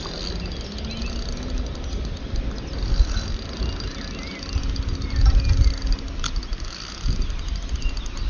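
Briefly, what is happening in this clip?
Daiwa Black Widow baitrunner spinning reel being wound with a fast, fine ticking whirr while a hooked carp is played, over a low wind rumble on the microphone.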